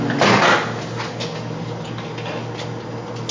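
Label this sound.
kitchen appliance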